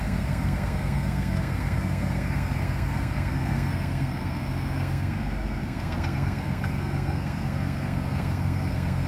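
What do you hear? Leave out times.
Diesel engine of a Caterpillar 302.7D mini excavator running steadily.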